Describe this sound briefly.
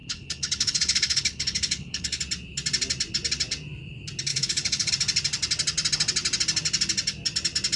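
Eurasian tree sparrow singing in long bouts of rapid, unbroken chattering, broken by several short pauses, over a steady high tone.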